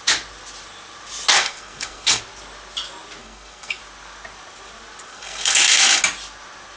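A few sharp mechanical clicks and knocks, then a short rattling clatter about five and a half seconds in, from hands working the front of an automatic wire cutting and stripping machine.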